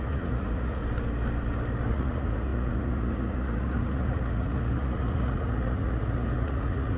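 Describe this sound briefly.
ATV engine running steadily under way, its pitch rising and falling a little with the throttle.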